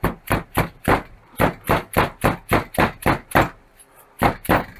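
Plastic hammer tapping a new grease seal into the back of a VW Beetle front brake drum hub: about fourteen sharp, even taps at roughly three a second, with a short pause near the end.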